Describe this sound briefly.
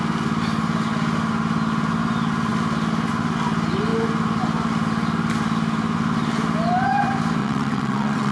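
A steady mechanical hum, like a motor running nearby.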